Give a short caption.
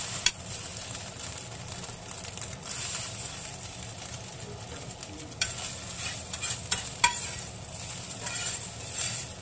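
Beaten egg frying in a little oil in a cast iron skillet, sizzling steadily. A metal spatula scrapes the pan and knocks against it with a few sharp clicks as the omelette pieces are turned and lifted out.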